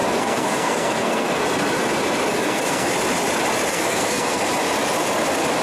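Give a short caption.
Freight train cars, including a long string of tank cars, rolling past close by: a steady, loud rumble and clatter of steel wheels on the rails that never lets up, with a faint steady tone riding above it.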